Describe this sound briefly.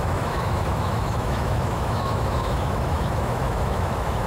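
Outdoor background with a steady low hum and a few faint, distant bird chirps.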